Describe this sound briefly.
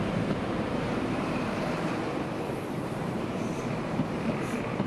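Intercity 125 (HST) running past.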